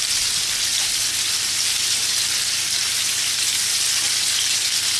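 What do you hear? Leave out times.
Flour-coated chicken nuggets deep-frying in oil in a kadhai over a medium flame: a steady, even sizzle with fine crackling.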